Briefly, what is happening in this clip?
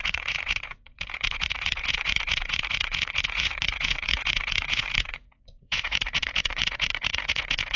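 Fast typing on a Gamakay TK75 Pro mechanical keyboard with KTT Hyacinth linear switches and PBT Cherry-profile keycaps.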